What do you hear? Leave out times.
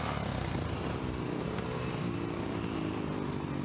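Off-road motorcycle engine revving up and down under load as the bike climbs a steep dirt bank.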